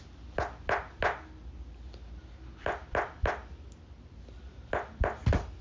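Percussion taps in three sets of three sharp knocks, about two seconds apart, demonstrating the dull percussion note heard over a solid mass such as a lung tumor.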